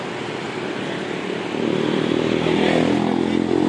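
Street traffic passing, with a small motorcycle engine growing louder about two seconds in as it comes close.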